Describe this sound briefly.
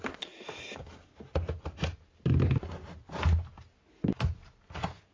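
A Bosch GBH 4 DFE rotary hammer being handled and turned over on a concrete bench.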